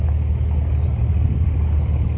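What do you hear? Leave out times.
2004 GMC 1500 pickup truck being driven at low speed, its engine running steadily with a low rumble.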